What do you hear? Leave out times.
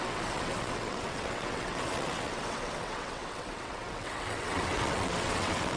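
Ocean surf churning and washing through a narrow rocky inlet, waves breaking against the rock ledges.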